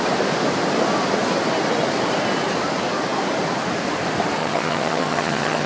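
Steady, even wash of surf on a beach, a hiss with no breaks, with faint voices now and then.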